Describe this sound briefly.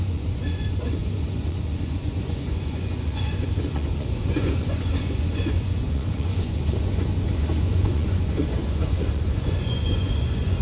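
Freight train cars rolling past with a steady rumble, wheels squealing in short high tones that come and go, and irregular clicks and clanks from the wheels over rail joints.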